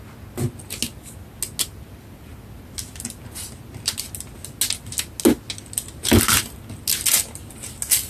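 Sticky tape being pulled off a roll and torn by hand, a string of short crackles and rips with small clicks between them; the longest rip comes about six seconds in.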